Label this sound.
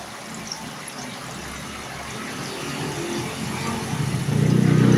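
vehicle engine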